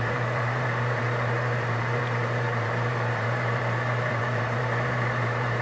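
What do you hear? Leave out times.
Steady electric-motor hum of machine-shop equipment: a constant low drone with a few steady higher tones over it, unchanging throughout.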